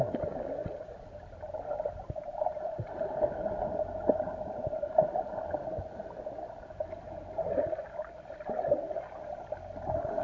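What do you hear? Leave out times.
Underwater sound picked up by a camera held below the sea surface: a steady muffled hum with scattered clicks and crackles and the gurgle of moving water.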